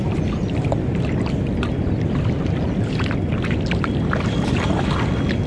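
Steady low rumble from a small boat sitting on the water, with scattered light splashes and ticks at the surface.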